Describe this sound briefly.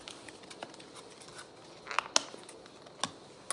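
Pokémon trading cards and their pack being handled on a table: scattered soft rustles and a few short sharp clicks.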